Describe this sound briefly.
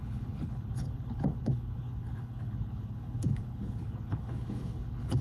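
Gear shift knob of a 2024 Subaru Crosstrek being pushed and worked back onto the shifter lever.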